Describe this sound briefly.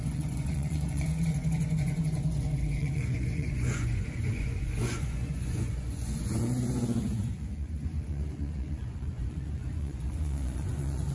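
Classic cars' engines running as they drive slowly past one after another.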